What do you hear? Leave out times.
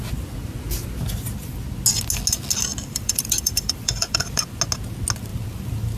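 Scattered small clicks, scrapes and rustles of a model ship and a metal tool knocking and rubbing against a glass bottle and its neck.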